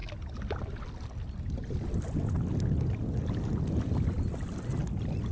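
Wind buffeting the microphone, with water splashing and dripping off a kayak paddle as it is stroked through the sea.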